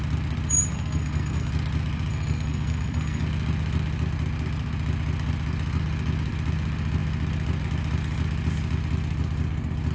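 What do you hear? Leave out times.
Wood-Mizer LT15 sawmill's engine running steadily at idle, saw head parked and not cutting.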